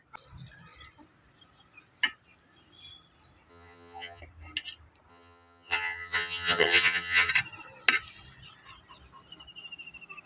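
Slotted steel spoon clinking and scraping against a steel cooking pot as rice is stirred and served: a single knock about two seconds in, a fast run of clinks in the middle, then one more knock.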